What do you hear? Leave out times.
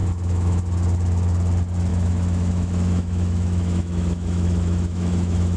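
Robinson R22 helicopter's piston engine and rotor running at takeoff power, heard from inside the cabin as it lifts off and picks up airspeed.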